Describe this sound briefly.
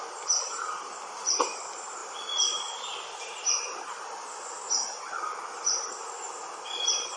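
Rainforest ambience.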